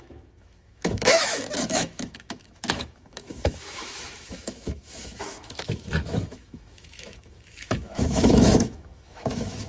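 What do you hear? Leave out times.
Cardboard boxes being handled, slid and scraped, in irregular bursts of rubbing and rustling, with packing tape run off a hand-held tape gun to seal a box.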